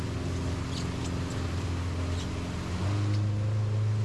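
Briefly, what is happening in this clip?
Mercury outboard motor driving the boat under way, running steadily.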